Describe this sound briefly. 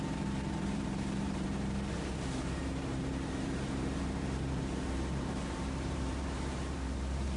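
Passenger shuttle boat's engine running steadily under way, with water rushing along the hull and wind buffeting the microphone.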